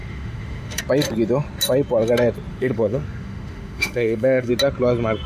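Sharp metallic clinks of a hand working a wire latch hook on a small hinged steel flap of a truck's body panel. There are about half a dozen separate clicks.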